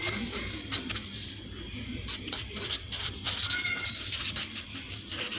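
Felt-tip pen scratching across paper in quick short strokes as words are handwritten, with a couple of faint brief squeaks about three seconds in.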